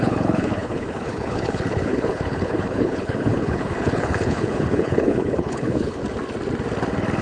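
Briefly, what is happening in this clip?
Small motorcycle engine running steadily while riding along a rough dirt track.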